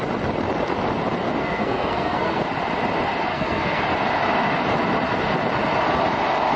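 Class 59 diesel locomotive hauling loaded MGR coal hopper wagons past, a steady rumble mixed with wind on the microphone, growing louder near the end.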